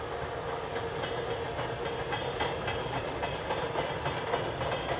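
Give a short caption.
Freight train passing, hauled by a Soviet VL-series electric locomotive.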